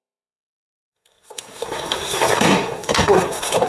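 Olympia lever-arm guillotine paper trimmer cutting a strip off a sheet of scrapbook paper: a few sharp clunks and scrapes of the arm and blade and paper handling, starting about one and a half seconds in after dead silence.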